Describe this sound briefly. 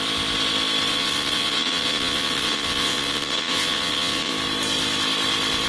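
A small motor running steadily.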